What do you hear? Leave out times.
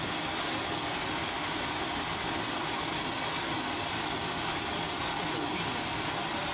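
Motorcycle running at a steady pace while being ridden, a constant dense rumble of engine and road noise.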